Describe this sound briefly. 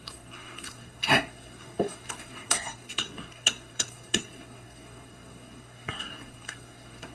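Eating sounds: a metal fork clinking and scraping against a plate of food.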